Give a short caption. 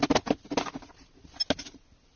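Pencil scratching marking lines onto a wooden block, mixed with clicks and taps of a steel ruler and metal square being set down and shifted on the wood.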